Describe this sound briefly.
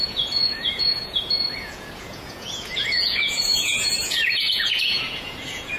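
Birds chirping and singing outdoors.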